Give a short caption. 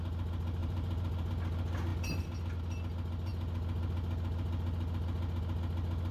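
Two-stroke chainsaw cutting through a log, its pitch sagging and holding under load.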